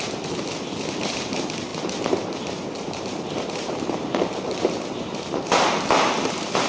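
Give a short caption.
Street firecrackers and fireworks going off all around in a dense, continuous crackle of rapid pops.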